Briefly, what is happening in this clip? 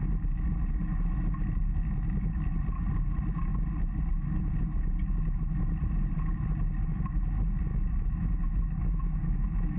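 Steady low rumble of wind buffeting a bike-mounted camera's microphone while riding, mixed with tyre and road noise from the bicycles on tarmac.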